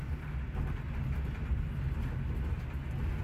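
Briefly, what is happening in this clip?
Mercedes-Benz O500U bus's OM936LA Bluetec6 diesel engine, a straight-six, with its Voith DIWA.6 automatic gearbox, running as the bus drives along, heard inside the passenger cabin as a steady low drone with road rumble.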